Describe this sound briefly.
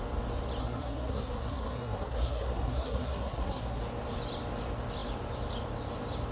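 Outdoor ambience.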